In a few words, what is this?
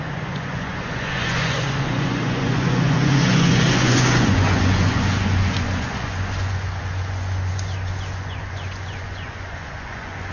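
car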